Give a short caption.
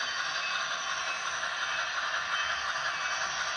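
Model steam locomotive and freight cars running around the layout's track, a steady clatter and rattle of wheels on the rails.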